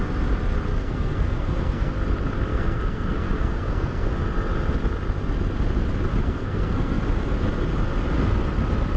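Sport motorcycle cruising at a steady speed, heard as loud, steady wind rush over the rider's microphone with the engine running underneath.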